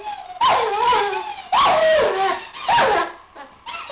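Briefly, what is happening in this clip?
Weimaraner howling and whining in a long run of high, wavering cries that slide up and down in pitch.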